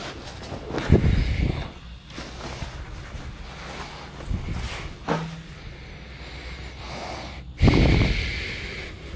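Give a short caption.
Stored camping gear and household clutter being lifted, shifted and put down by hand: irregular knocks and thuds with handling rustles.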